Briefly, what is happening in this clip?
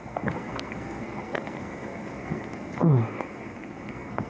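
Steady rush of river water.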